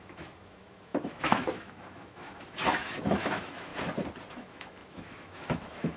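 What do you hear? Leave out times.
Cats scrambling about in a cardboard box and clambering over its rim: claws scratching and cardboard rustling and bumping in several short bursts.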